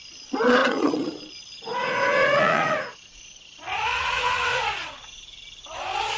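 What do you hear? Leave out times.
Elephant calls.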